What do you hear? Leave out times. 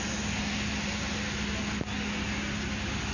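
Steady engine hum from a standing train, with a low drone.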